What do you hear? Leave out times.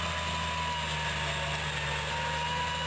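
New Holland T6050 tractor's diesel engine running steadily under load while pulling a four-furrow Lemken plough and press.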